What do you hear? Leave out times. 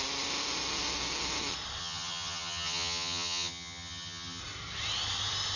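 Corded Makita hammer drill test-run with no load.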